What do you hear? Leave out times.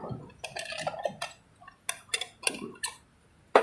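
Metal military cup clinking and clanking as it is pulled from its canvas pouch and set down on a small camping stove: a soft rustle of the pouch, a quick run of clinks.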